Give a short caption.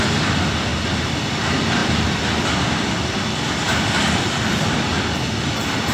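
A freight train of covered hopper wagons rolling past, a steady, continuous noise of wheels running on the rails.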